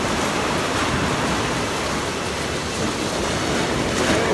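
Sea surf washing against shoreline rocks, a steady rush of waves with wind on the microphone.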